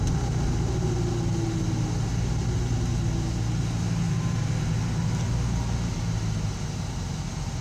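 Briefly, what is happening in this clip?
Inside a car driving at low speed: engine and road noise, with the low-speed noise that the owner suspects is a bad wheel bearing.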